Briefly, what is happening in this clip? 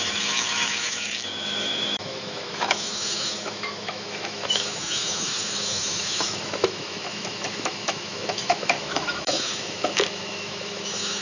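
A pneumatic brad nailer fires a rapid run of sharp shots into a wooden cabinet box.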